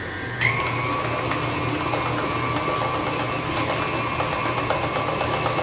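Electric stand mixer switched on, its motor spinning up and then holding a steady whine. The beater clatters fast in the steel bowl as it mixes thick cream cheese and egg cheesecake batter.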